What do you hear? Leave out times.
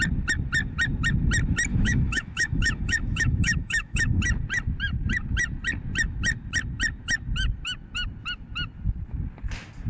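White-tailed eagles calling while mating on the nest.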